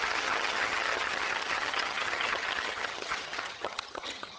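Audience applause: many people clapping steadily, dying away near the end.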